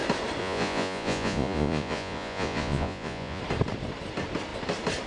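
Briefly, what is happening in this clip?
Empty Seki 6000 coal hopper wagons rolling past, their wheels clattering over the rail joints in a fast, dense run of clicks.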